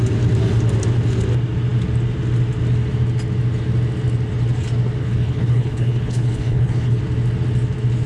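Airbus A330-200 cabin noise while taxiing: a steady, loud low drone and rumble from the jet engines at low thrust, with a constant hum, heard from inside the cabin.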